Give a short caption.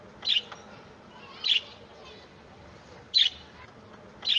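A bird chirping.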